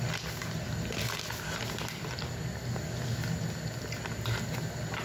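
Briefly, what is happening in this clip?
A plastic sweets package crinkling and crackling in the hands in scattered short bursts.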